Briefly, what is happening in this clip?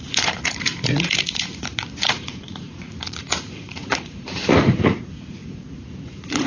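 Foil wrapper of a trading-card pack being torn open and crinkled in the hands: irregular sharp crackles and tearing, in several spurts.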